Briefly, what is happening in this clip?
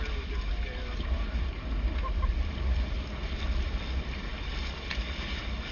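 Hobie 16 catamaran under sail: a steady rush of water along the hulls with wind rumbling on the microphone, and a few faint clicks.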